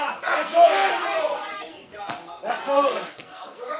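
Several voices shouting and calling out on a football pitch, in loud, rising-and-falling calls, with one sharp knock about two seconds in.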